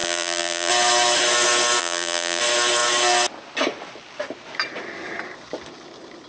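Ultrasonic parts cleaner running: a steady buzzing hum with many fixed tones over a hiss. It stops abruptly about three seconds in, and a few light metallic clinks follow as the stainless wire basket of parts is set down and handled.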